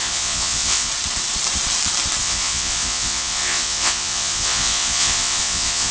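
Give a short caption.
Beef burger patty sizzling steadily in a non-stick frying pan on low heat, with occasional sharp pops of fat.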